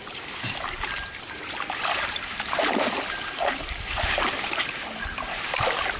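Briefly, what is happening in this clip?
Water splashing and trickling.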